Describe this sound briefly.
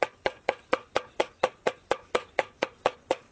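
Heavy knife mincing raw chicken on a wooden tree-stump chopping block.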